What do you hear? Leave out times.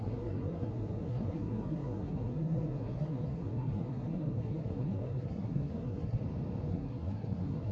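Jet airliner cabin noise heard at a window seat: a steady rush of engines and airflow with a low, even hum, as the plane descends on approach.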